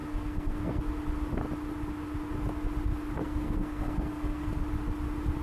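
Steady background hum: one constant tone over a low rumble, with occasional faint ticks.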